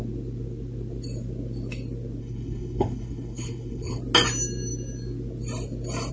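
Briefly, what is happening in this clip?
Metal pizza-cutter wheel rolling through thin dough on a countertop, with light clicks and a few sharper metallic clinks.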